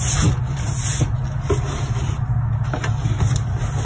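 Cardboard rubbing and scraping as a boxed product is slid up and out of a corrugated cardboard shipping carton, with a few light ticks, over a steady low hum.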